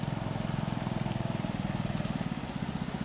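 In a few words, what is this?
outboard motor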